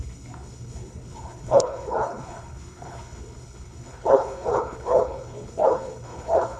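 Dog barking in short calls: two or three around two seconds in, then a run of five from about four seconds in, over a steady low hum.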